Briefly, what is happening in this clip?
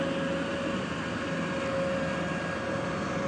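Diesel farm tractor engine running under load as the tractor drives through deep mud.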